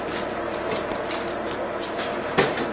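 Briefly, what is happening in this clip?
Homemade foam-padded PVC-pipe nunchucks being swung.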